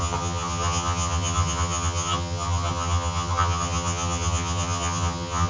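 Felt-tip marker scribbling on sketchbook paper as a small patch is coloured in: faint, quick back-and-forth strokes.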